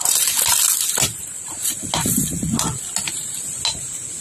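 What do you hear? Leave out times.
A spatula clicking and scraping against a nonstick frying pan as an egg-coated tortilla is turned over.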